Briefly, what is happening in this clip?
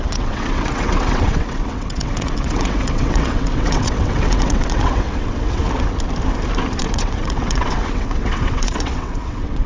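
Mountain bike rolling fast down a dirt and loose-stone trail: tyres crunching over the ground, the bike rattling and clattering with many sharp clicks, and wind buffeting the helmet-mounted action-camera microphone in a constant low rumble.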